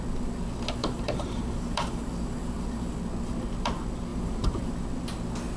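Scattered small clicks and taps as screws and a circuit board are handled and fitted inside a hard plastic Otterbox case, over a faint steady low hum.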